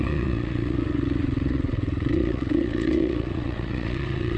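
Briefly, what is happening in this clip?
Dirt bike engine running under way on a trail, its revs rising and falling again and again with the throttle, with clatter and knocks from the bike over rough, rocky ground.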